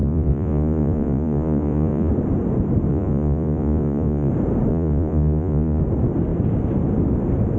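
Wind rushing over the camera's microphone during a wingsuit flight at speed: a steady, heavy roar of airflow with no breaks.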